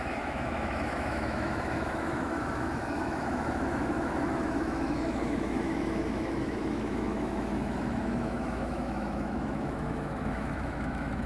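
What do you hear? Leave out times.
Müller VAP70 single-drum road roller's diesel engine running steadily as the steel drum rolls over loose gravel to compact it.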